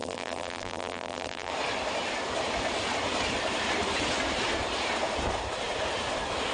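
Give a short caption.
Indian Railways express train running through a station at speed.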